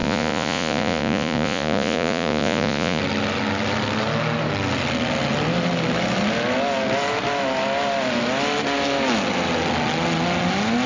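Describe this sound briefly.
Several demolition-derby minivan engines revving up and down at once, their pitch rising and falling again and again.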